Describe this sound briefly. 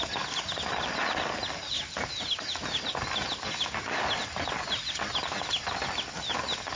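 Chickens clucking.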